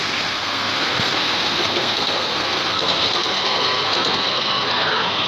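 Model train running along outdoor track, its small motor and wheels passing close by, over a steady background hiss.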